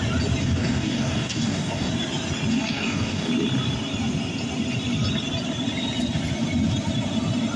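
Steady din of street traffic, with no single sound standing out.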